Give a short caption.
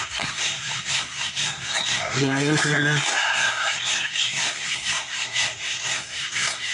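A wooden stick knocks and rubs faintly against a kithul palm's flower stalk as the flower is beaten before tapping.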